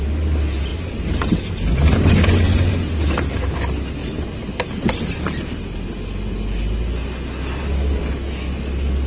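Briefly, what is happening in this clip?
An off-road vehicle's engine running at crawling speed, a low rumble that swells and eases, with several knocks and rattles from the vehicle lurching over rocks and ruts.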